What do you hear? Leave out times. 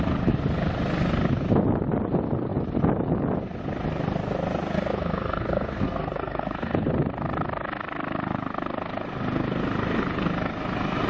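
Airbus H145 twin-turbine helicopter with a Fenestron tail rotor flying low and slow over a runway: steady rotor and turbine noise.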